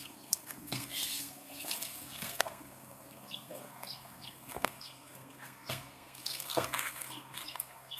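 Irregular rustling and scattered sharp clicks close to the microphone: handling noise and movement through leaves and grass.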